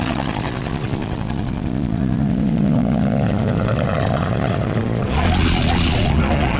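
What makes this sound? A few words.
explosion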